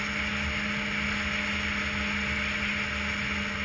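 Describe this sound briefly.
Ski-Doo touring snowmobile running at a steady cruising speed, heard from the rider's seat: a constant engine drone over the hiss of track and wind.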